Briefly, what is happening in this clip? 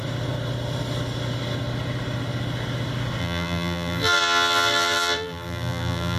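Three BB40 diesel-electric locomotives in multiple, engines working hard under acceleration, a steady low drone growing louder as the train approaches.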